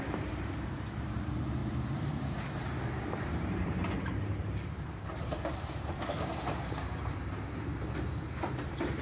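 Cars and pickup trucks driving slowly past one after another, a steady low engine rumble, with a few sharp clicks in the last few seconds.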